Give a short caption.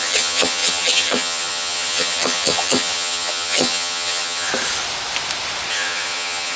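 Gransfors Bruks Outdoor Axe, held by the head, shaving curls off a split stick of wood: irregular runs of short scraping cuts.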